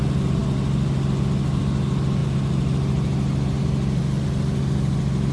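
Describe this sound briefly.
Helicopter engine and rotors heard from inside the cabin in steady flight: a loud, unchanging drone with a deep hum that holds throughout.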